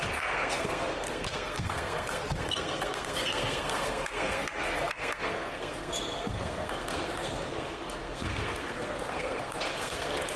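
Table tennis ball clicking off bats and table in quick runs of strikes, over the steady din of a busy sports hall full of voices and balls from other tables.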